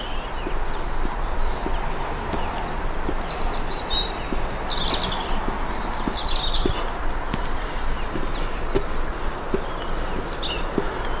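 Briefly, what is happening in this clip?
Small birds chirping and singing in short, scattered phrases over a steady outdoor hush, with faint regular footsteps.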